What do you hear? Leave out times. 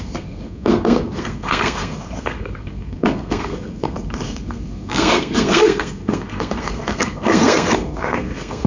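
Zipper of a hard-shell carrying case pulled in short rasping runs, between a few sharp knocks and taps from hands handling the case.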